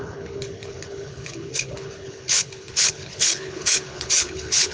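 Aerosol can of peelable rubber-coating spray paint sprayed onto a car wheel rim in short, quick bursts, about two a second, starting about two seconds in: the first coat being laid on little by little.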